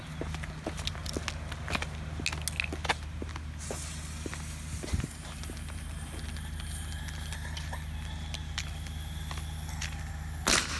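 Light steps and a steady low rumble, then one sharp bang about ten and a half seconds in: the lift charge of a Boom Box firework tube firing its mini plastic ball salute shell into the air.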